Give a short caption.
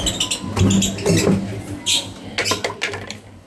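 A hand scooping and stirring cement-based waterproofing mix in a metal pail, a scatter of scrapes and clicks with a few short squeaks.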